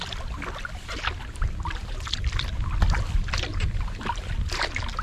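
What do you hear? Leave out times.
Sea kayak being paddled: the paddle blades dip and splash in irregular strokes and water laps against the hull, with wind buffeting the microphone as a steady low rumble.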